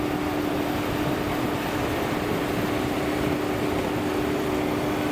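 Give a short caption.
BOSS railcar mover running close by: a steady mechanical drone with one constant hum-like tone held through it.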